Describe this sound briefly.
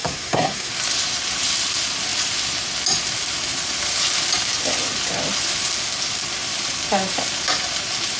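Banana fritters sizzling in hot oil in a nonstick frying pan, a steady hiss with scattered light clicks of metal tongs against the pan as the fritters are turned.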